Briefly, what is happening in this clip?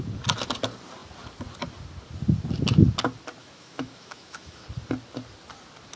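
Crows pecking peanuts off a wooden platform feeder, making scattered sharp taps of beak on wood.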